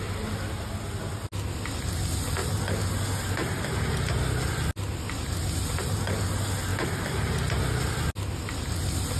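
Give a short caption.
Vegetables sizzling in a steel kadai over a gas burner.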